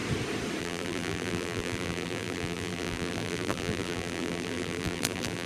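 Low surf breaking and washing onto a sandy beach: a steady rushing noise, with a couple of faint sharp clicks in the second half.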